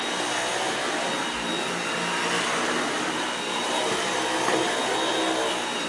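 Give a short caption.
Dyson V8 cordless stick vacuum running steadily on standard suction, with a high whine, as its cleaner head is pushed back and forth over floor mats.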